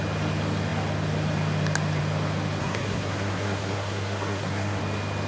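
Steady low hum of running equipment, with a faint high tone over it and one small click about one and a half seconds in.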